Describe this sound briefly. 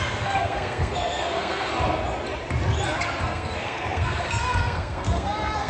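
Basketball bouncing again and again on a hardwood gym floor as a player dribbles, the thuds coming at an irregular pace in a large gym, with spectators talking over them.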